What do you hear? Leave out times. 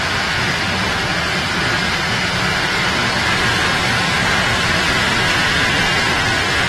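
Southern Pacific AC-11 cab-forward steam locomotive running through a tunnel, heard from the cab: a loud, steady roar with no clear exhaust beat.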